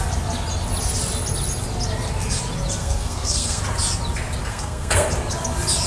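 Soft rustling of a fabric waistband strip being folded and smoothed flat by hand, over a low steady hum.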